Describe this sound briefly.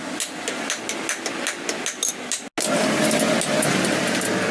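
Blacksmith's hammer blows on red-hot steel laid on a cylindrical steel post anvil.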